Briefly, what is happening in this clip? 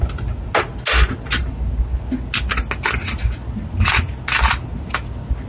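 Sharp clicks and clacks of hard plastic being handled: a set of red plastic measuring spoons clattering as they are put down.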